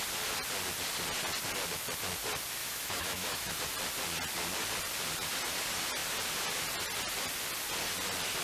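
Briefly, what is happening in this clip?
Steady FM radio hiss from an RTL-SDR receiver tuned to 67.97 MHz: the sporadic-E signal from Radio Rossii has faded down into the noise, leaving only faint traces of the broadcast beneath the static.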